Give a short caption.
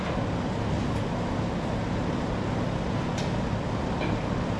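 Tire changer mounting a tire on a rim, with a steady low machine hum and a few clicks and knocks.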